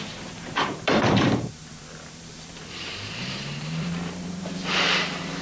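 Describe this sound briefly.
A series of heavy knocks and thuds.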